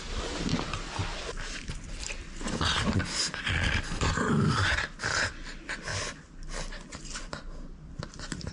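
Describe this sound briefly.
French bulldog panting and growling while it grips a rubber ring toy in a tug with a person's hand, with scattered clicks as it works the toy.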